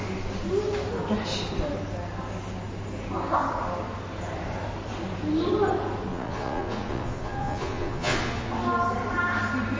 hospital hallway waiting room
Field recording in the waiting room in a hospital hallway.
waiting, ambiance, ambience, field-recording, people, chatter, waiting-room, hospital, hallway, voices, room